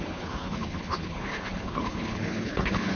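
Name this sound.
powder duster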